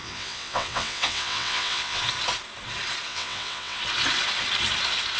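A wooden spatula stirring and scraping curd and mashed potato around a nonstick frying pan, with steady sizzling from the still-hot pan after the gas has been turned off. Several sharp clicks as the spatula knocks the pan in the first few seconds.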